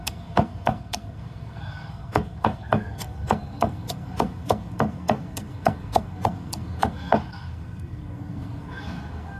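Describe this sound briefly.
Cleaver chopping fresh green herbs on a wooden chopping board.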